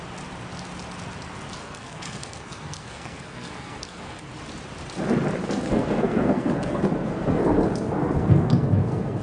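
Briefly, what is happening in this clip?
Steady rain falling, with scattered drop ticks.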